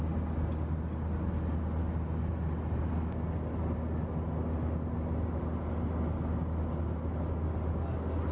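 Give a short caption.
Steady cabin noise inside an Airbus A319: a constant low drone of engines and rushing air, with a few faint clicks.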